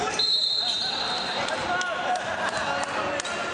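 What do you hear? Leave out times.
Basketball bouncing on a hardwood gym floor amid players' voices.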